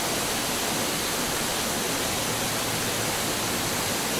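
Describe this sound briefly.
Small waterfall spilling down a rock face into a shallow rocky pool: a steady, even rush of falling water, hissy rather than deep.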